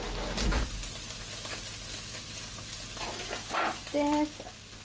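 Ground meat and onion sizzling steadily in a nonstick frying pan while a spatula stirs and chops through it. Two sharp knocks of the spatula on the pan, the louder one near four seconds in.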